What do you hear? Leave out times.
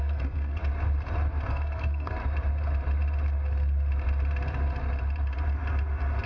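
Loud, steady wind rumble and crackle on the microphone of a camera mounted on an ultralight trike's wing frame, over the trike's engine running.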